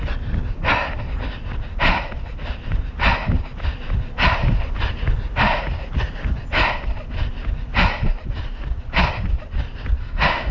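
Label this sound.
breathing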